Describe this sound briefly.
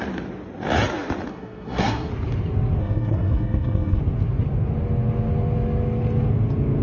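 Superbike engines: a BMW S1000RR's inline-four holding a steady note as it cruises.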